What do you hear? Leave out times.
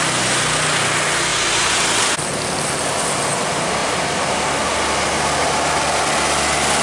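Road traffic passing close by: bus and car engines running under a steady rush of tyre and road noise.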